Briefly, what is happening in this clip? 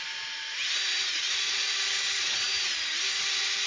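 Makita cordless drill spinning a wire brush against the engine block, scouring the metal around a crack to roughen it for an epoxy repair. It spins up.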